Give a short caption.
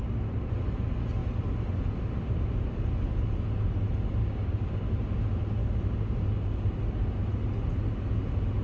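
Car driving on a wet road.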